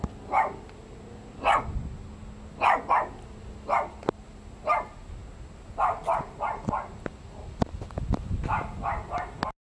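A dog barking repeatedly, in single barks and quick runs of two or three, with a few sharp clicks between them.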